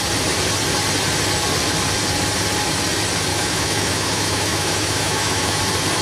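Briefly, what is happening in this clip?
Home-built band sawmill running, its blade cutting lengthwise through a log: a steady, loud mix of motor and drive hum with the hiss of the saw in the wood.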